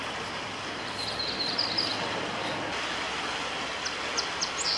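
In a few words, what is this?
goslings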